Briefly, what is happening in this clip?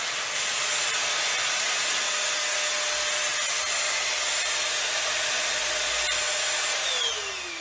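Bissell Hercules Slim Vac commercial stick vacuum switched on.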